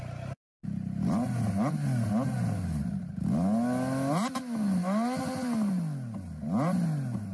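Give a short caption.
Three motorcycle exhaust recordings in turn. First, a Yamaha Tracer 7's parallel-twin engine through an Akrapovic exhaust, blipped a few times with the revs falling away.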